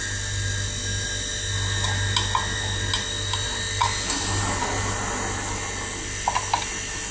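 Refrigerator compressor running with a steady low hum during gas charging. A few light clicks, some in quick pairs, come from handling the brass manifold gauge set.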